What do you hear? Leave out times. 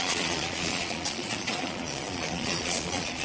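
Fully automatic PET bottle blowing machine running: a steady mechanical clatter of rapid clicks and knocks over a continuous noisy hum.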